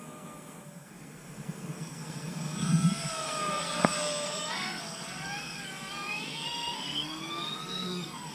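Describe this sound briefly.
Brushless electric motor and 13x6 four-blade propeller of an RC plane in flight, its whine rising and falling in pitch as the throttle and distance change and fading in stretches as the plane goes farther off.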